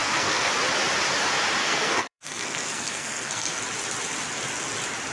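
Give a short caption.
Heavy rain pouring onto wet paving, a steady hiss of falling water.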